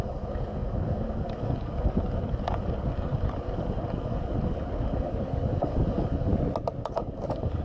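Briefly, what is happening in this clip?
Wind rushing over a bicycle-mounted camera's microphone as the bike rolls along pavement.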